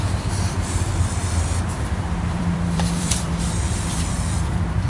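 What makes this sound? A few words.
spray can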